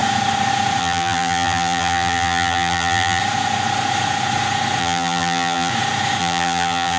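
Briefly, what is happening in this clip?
Bao Yuan Tong CNC laser cutting machine running as it cuts a sheet: a steady, unbroken whine over a constant hiss and low hum.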